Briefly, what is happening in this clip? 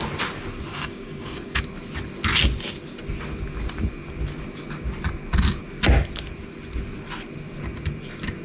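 Folding knife cutting a pineapple on a wooden cutting board: irregular sharp knocks as the blade goes through the fruit and strikes the board.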